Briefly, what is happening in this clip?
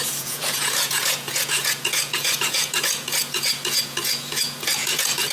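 Wire whisk beating sour cream into cheesecake batter in a glass bowl.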